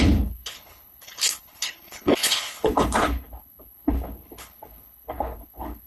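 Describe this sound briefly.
A long steel bar clamp being handled and set across a glued-up wooden blank.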